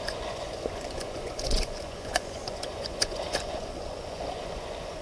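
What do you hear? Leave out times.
River water flowing steadily at a low level, with a few faint clicks of handling.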